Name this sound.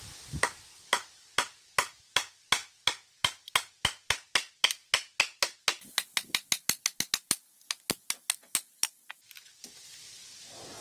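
mallet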